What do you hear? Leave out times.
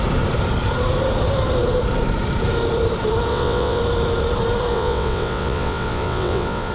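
Sur-Ron electric dirt bike riding a dirt trail on light throttle: the electric drive's whine over a constant rattle and rumble from the drivetrain and tyres on rough ground.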